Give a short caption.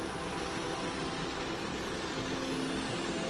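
The Höllbach mountain stream rushing steadily as it pours down a small waterfall over granite boulders into a foaming pool.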